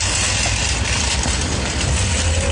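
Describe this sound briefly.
Metal shopping cart rattling as its wheels roll over asphalt.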